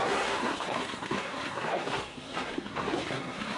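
Dense tall grass and weeds rustling and swishing as a person in chest waders pushes through on foot, in irregular brushing strokes. The sound changes abruptly just before the end.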